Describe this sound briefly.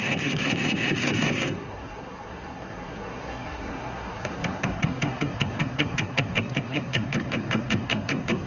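Hafco TM-1740G metal lathe turning a rusty pin spacer.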